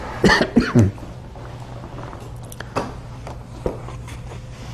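A short burst of a man's voice without words, like a throat clearing, about half a second in. Then a few faint plastic clicks and crinkles as a plastic water bottle's screw cap is twisted open.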